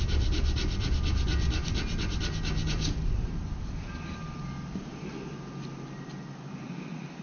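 A small wooden piece rubbed back and forth by hand on a sheet of sandpaper laid flat on the bench, in rapid, even strokes that stop about three seconds in. The edge is being sanded down so that a tapered joint lines up.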